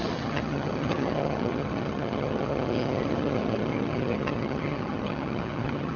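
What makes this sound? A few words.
fire truck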